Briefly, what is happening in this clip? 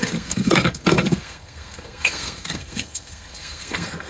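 Split wooden kindling sticks knocking and clattering as they are handled and laid into the firebox of a clay-plastered brick stove: irregular sharp knocks with pauses between.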